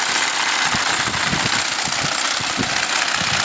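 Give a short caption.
Horse-drawn sickle bar mower pulled by a mule team, cutting hay: the knife chatters rapidly back and forth in the cutter bar, a steady dense clatter.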